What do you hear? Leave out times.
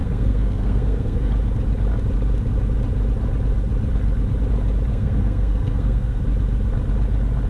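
Cessna 310's twin piston engines running at low taxi power, a steady low drone heard from inside the cockpit.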